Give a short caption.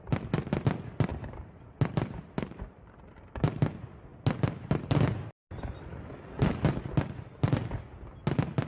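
Aerial fireworks display.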